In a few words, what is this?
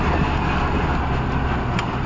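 truck engine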